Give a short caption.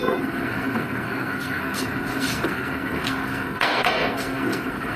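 Steel spanners and a collet nut clinking and clattering against the metal bed of a CNC router during a tool change.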